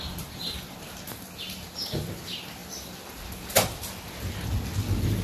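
Birds chirping in short, high calls, then a single sharp click a little before three and a half seconds in, and low rumbling thunder building toward the end.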